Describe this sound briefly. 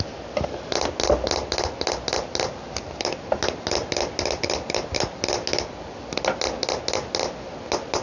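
Long fingernails tapping on a glass perfume bottle.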